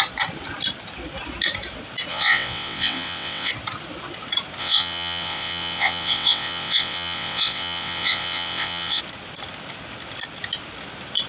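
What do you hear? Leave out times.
Raindrops hitting the metal casing of a window air conditioner.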